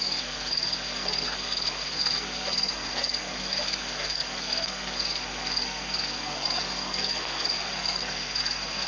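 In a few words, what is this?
insect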